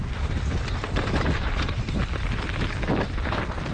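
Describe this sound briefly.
Wind buffeting the microphone during a fast mountain bike descent, a steady low rumble with frequent clatters and knocks from the bike and tyres over rough, rocky ground.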